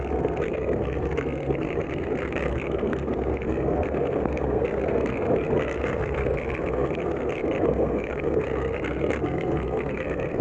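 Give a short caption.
Steady street noise from a camera on a bicycle riding in traffic on a wet road: car and tyre noise with a constant fine crackling rattle.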